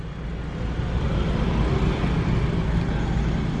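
Fiat Fiorino's 1.4-litre flex engine idling, heard from inside the van's cab as a steady low rumble.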